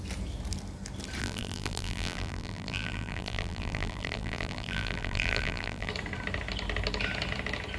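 Heated magnetic stirrer running at 700 rpm, its magnetic bead spinning in a flask of CNT, epoxy and evaporating acetone: a faint low hum with light, rapid ticking and patter.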